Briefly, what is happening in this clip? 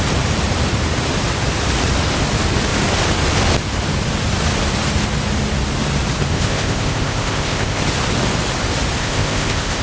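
Steady, even rushing noise on the microphone.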